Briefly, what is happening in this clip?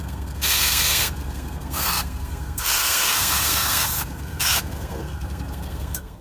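Airbrush spraying in repeated bursts of hissing air, short flicks and longer passes, as the trigger is pressed and released, over the steady hum of its small compressor running.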